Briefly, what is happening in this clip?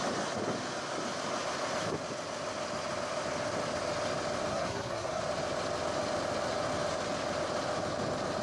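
Diesel semi-truck engines idling.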